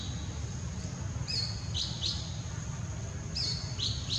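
A small bird calling a short phrase of high chirps, a flat note followed by two quick downward notes, repeated about every two seconds, over a steady low background rumble.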